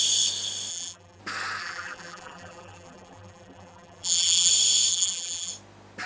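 Breathing through a scuba regulator attached to a hooded gas mask: two breath cycles, each a loud hiss of about a second and a half with a whistling edge as the demand valve opens on the inhale, followed after a short pause by a shorter, lower hiss of the exhale.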